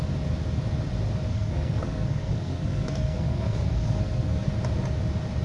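Steady low hum and hiss of background noise with a faint constant tone, and a few faint, scattered mouse clicks.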